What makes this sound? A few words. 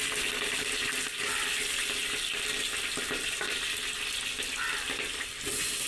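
frying onions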